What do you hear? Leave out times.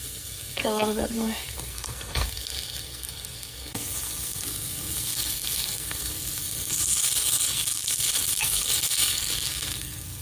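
Kimchi pancake sizzling on the hot plates of a mini waffle maker.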